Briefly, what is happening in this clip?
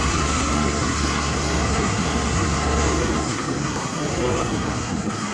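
Diesel engines of a Kobelco excavator and a HAMM single-drum soil compactor running steadily, a constant deep drone.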